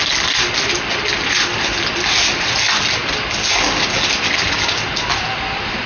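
Foil trading-card pack crinkling as it is torn open and the cards are slid out, in a handful of short crackles over the first four seconds, then only faint handling of the cards.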